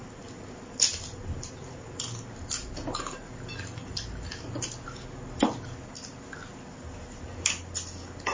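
Eating sounds: scattered sharp clicks and soft wet squishes as crispy pata, deep-fried pork knuckle, is torn apart by hand and chewed. The clicks come irregularly, about eight in all.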